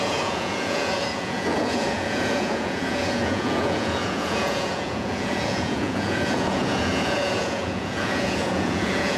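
Freight cars of a CN intermodal train rolling past close by: a steady, loud rolling of steel wheels on rail, with thin squealing tones from the wheels coming and going.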